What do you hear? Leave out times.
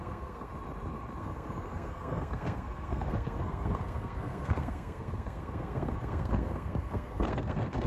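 Talaria electric dirt bike riding along, its motor giving a steady high whine over wind rush and tyre noise on wet tarmac. There are a few short knocks as it rolls over bumps and paving joints.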